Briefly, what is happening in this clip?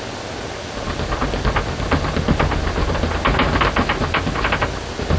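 Paintbrush dabbing and tapping against a stretched canvas on an easel.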